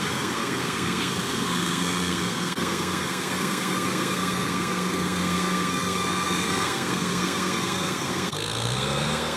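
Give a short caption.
Kubota M6040 tractor's diesel engine running steadily under load while its rear rotary tiller churns the mud of a flooded rice paddy.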